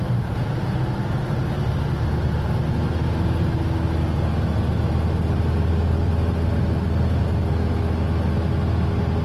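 Piston engine and propeller of a small single-engine aircraft, heard from inside the cabin: a loud, steady drone with a strong low hum. Its note shifts and it grows slightly louder about two and a half seconds in.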